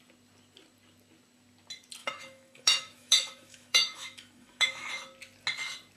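Metal spoon and fork clinking and scraping against a ceramic bowl while eating: quiet at first, then a run of about half a dozen sharp, ringing clinks and short scrapes in the second half.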